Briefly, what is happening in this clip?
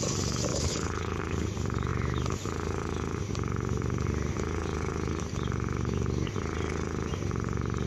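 Black cat purring steadily at close range, the purr swelling and easing with each breath in and out.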